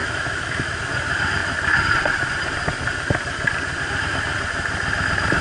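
Yamaha Drag Star 1100's air-cooled V-twin running at low revs while the motorcycle rolls slowly, with a few faint clicks.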